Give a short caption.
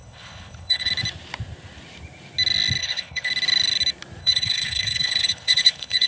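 White's Bullseye TRX pinpointer sounding a steady high tone over a metal target in the soil. The tone breaks off briefly again and again as the probe moves. Soft scraping of gloved hands working the loose dirt lies underneath. The tone marks a buried coin close by.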